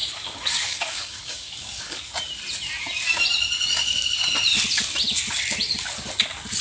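Birds chirping, with one long drawn-out call that rises slightly, holds and falls away, a little past two and a half seconds in.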